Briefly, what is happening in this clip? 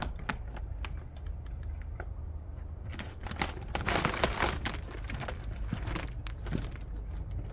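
Scissors snipping through sheeting, with irregular sharp snips and crinkling.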